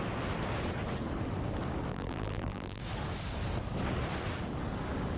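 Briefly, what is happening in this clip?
Heavy wind buffeting a skier's point-of-view camera microphone during a fast downhill run, over the steady hiss of skis sliding on snow.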